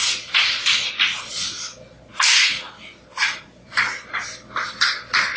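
Chalk drawing on a blackboard: a series of short scratching strokes, with one louder, sharper stroke about two seconds in.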